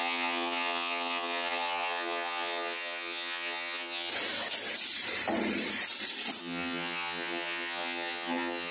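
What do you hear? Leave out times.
Automatic bottle labelling and filling line machinery running. First comes a steady machine hum from the labeller conveyor.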